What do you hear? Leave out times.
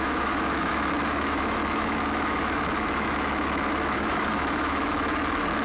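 Ariel VH500 Red Hunter's single-cylinder four-stroke engine running steadily as the motorcycle rides along.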